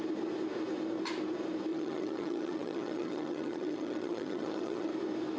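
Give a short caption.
Gas-fired knifemaking forge running with a steady rushing noise and a low hum, its burner heating a Damascus blade toward red hot.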